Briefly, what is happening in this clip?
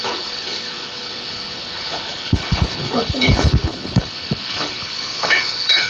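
Prawns with onions, tomatoes and spice powder sizzling in a kadai on a gas burner while a metal spatula stirs them, scraping and clinking against the pan again and again.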